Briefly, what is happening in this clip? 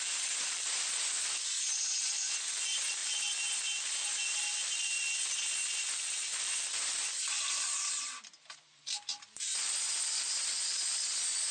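Angle grinder with an abrasive disc grinding into the edge of an old hardened steel file: a loud, steady, high-pitched grinding hiss.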